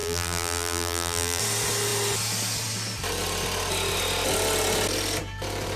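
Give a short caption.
Electric drill boring into the wooden shelf.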